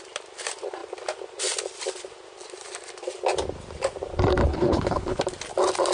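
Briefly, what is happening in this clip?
Unpacking noise: bubble wrap and plastic packaging crinkling and rustling, and cardboard box flaps scraping and knocking.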